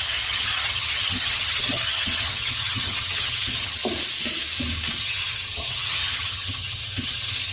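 Sliced onions frying in oil in a non-stick pan, with a steady sizzle, stirred with a wooden spatula that scrapes and taps softly against the pan.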